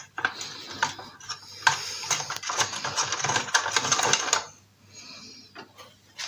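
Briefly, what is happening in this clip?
Plastic and metal parts clicking, rattling and scraping as they are unscrewed and pulled free inside a desktop computer's steel case.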